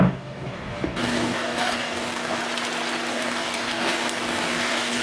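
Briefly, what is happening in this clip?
Marinated chicken tenderloins sizzling in oil in a nonstick skillet.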